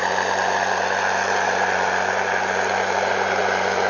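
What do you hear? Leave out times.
Heavy diesel engines of a tow tractor and the loaded semi truck it is pulling, working steadily while climbing a steep hill. A higher whine slowly falls in pitch over the engine drone.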